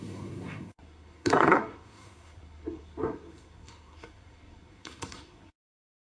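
Handling of a charging cable and plastic charger parts. A steady low hum stops abruptly about half a second in. Then comes one loud rustling knock, followed by a few light clicks and taps, before the sound cuts out near the end.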